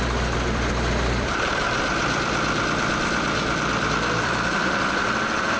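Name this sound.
tractor engine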